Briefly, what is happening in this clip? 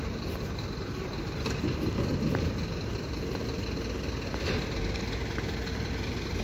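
Steady hum of an idling engine in street noise.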